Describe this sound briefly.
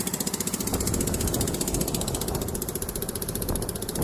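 Motor of a long wooden river boat running steadily while underway, with the rushing noise of the moving boat over it.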